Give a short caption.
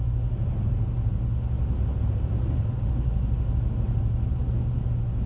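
High-speed passenger boat underway, its engines running steadily, heard from inside the cabin as a constant low rumble with a faint steady hum above it.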